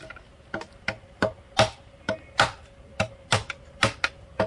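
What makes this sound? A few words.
wood knocking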